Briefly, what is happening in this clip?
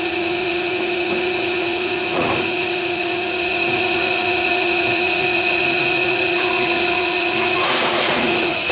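Euromac CNC turret punch press.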